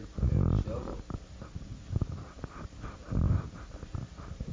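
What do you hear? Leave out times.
Low, indistinct murmured voices in the room, in irregular bursts, mixed with low rumbling noises.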